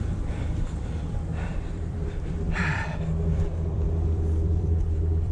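Pickup truck engine idling with a steady low hum. A few brief scuffs from a flat-screen TV being handled are heard, the clearest about three seconds in.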